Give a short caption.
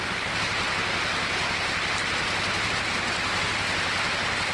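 Creek water rushing over rocks, with a Suzuki ATV's engine running low underneath.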